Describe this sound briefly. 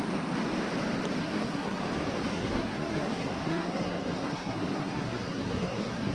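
Flood-swollen stream rushing fast past the bank, a steady, unbroken wash of water noise.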